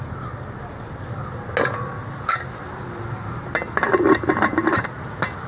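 Aluminium pressure cooker lid being fitted and locked onto the pot: two sharp metal clanks, then a quick run of rattling clicks as the lid is turned and the handles are brought together, and one last click.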